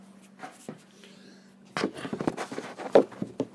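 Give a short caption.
Hands handling test wiring, fuse and plastic connectors.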